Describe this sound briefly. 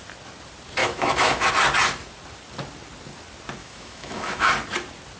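Kitchen knife cutting raw meat on a chopping board, in several short bouts of back-and-forth strokes.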